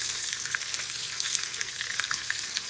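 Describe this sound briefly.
Breaded chicken strips frying in hot oil in a skillet: a steady sizzle with many small crackles and pops.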